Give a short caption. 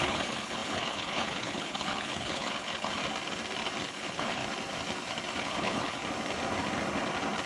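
Brazing torch flame hissing steadily while a copper refrigerant line is brazed with a rod.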